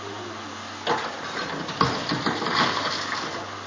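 Rock and soil dumped from a Tata Hitachi 200 excavator's bucket into a steel dump-truck bed: a burst of rocks striking the bed about a second in, then a longer run of irregular clatter from about two to three and a half seconds. The excavator's diesel engine runs steadily underneath.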